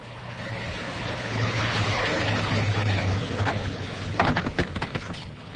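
A van's engine running as it passes on the road, growing louder over the first two seconds or so. It is followed by a run of sharp knocks and clatters in the second half as a television set tumbles out of the van's open back doors and hits the road.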